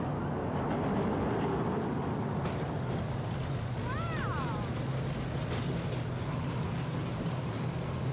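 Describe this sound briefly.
Jaguar! steel roller coaster train running along its track, a steady loud rumble of the wheels on the rails.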